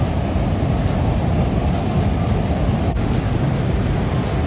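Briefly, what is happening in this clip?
Steady rushing of white water over the broad, low cascades of the Manavgat River waterfall.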